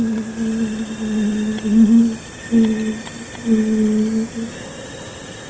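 A person humming on a low, nearly steady pitch: one long note of about two and a half seconds, then a few shorter ones, stopping about four seconds in.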